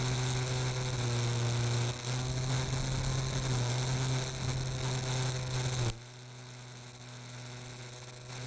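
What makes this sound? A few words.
aircraft motor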